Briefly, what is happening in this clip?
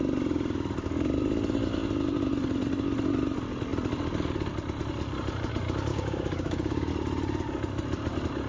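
KTM enduro dirt bike engine being ridden off-road, its revs rising and falling continually with the throttle.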